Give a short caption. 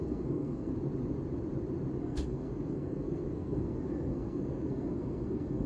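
Airliner cabin noise inside an Airbus A321neo on approach: a steady, dense rumble of airflow and engines.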